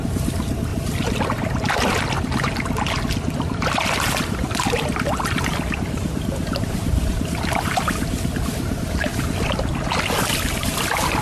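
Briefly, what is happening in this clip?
Hands and legs splashing and sloshing in shallow muddy water, in irregular bursts, over a steady low rumble.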